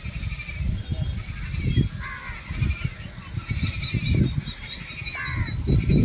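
Many waterbirds at a nesting colony calling at once, a busy chatter with a sharper falling call standing out three times. Under it runs an irregular low rumble that is louder in the second half.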